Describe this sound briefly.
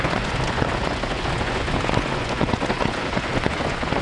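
Heavy rain falling steadily through the forest and drumming on a handheld umbrella.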